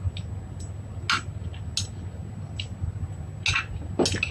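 Stainless steel chopsticks tapping and clicking against a ceramic bowl while picking up the last noodles, about half a dozen light, irregular clicks.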